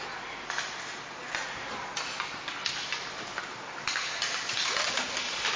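Inline roller hockey play: sharp clacks of sticks striking the puck and each other, over the hiss of skate wheels rolling on the rink floor. The clacks come thicker in the last couple of seconds.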